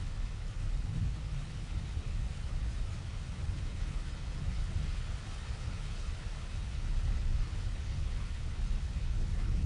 Luttons, UK - inside church ... outside thunderstorm ...
inside church ... outside thunderstorm ... open lavalier mics on T bar on mini tripod ... background noise ...
Helperthorpe, Malton, UK, 26 July 2018